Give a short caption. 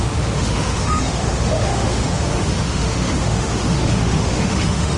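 Steady patter of rain, with faint distant voices.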